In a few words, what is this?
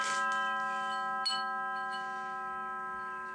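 chop saw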